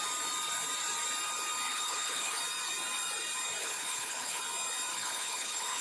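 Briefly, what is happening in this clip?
Handheld hair dryer switched on, running with a steady rush of air and a high motor whine.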